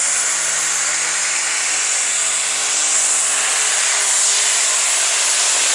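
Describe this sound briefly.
Open Super Stock pulling tractor's turbocharged diesel engine running at full power as it pulls the weight sled.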